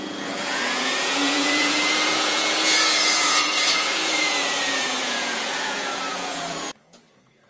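Electric miter saw motor whining up to speed, then its blade cutting through a strip of plywood for about a second midway; after the cut the whine falls steadily as the blade spins down, and the sound stops suddenly near the end.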